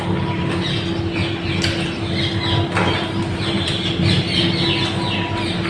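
Small birds chirping in quick runs of short falling notes over a steady low hum, with one sharp click about two and a half seconds in.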